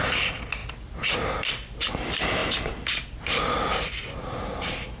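Scattered light clicks and handling noises from an EVO GP-Pro handheld gimbal as batteries are fitted into it, with faint breaths between.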